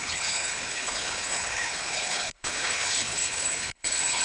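Motor and propeller of a small Depron foam RC model plane in flight, a faint whine whose pitch shifts up and down as the plane manoeuvres, over a steady background hiss. The sound cuts out for an instant twice.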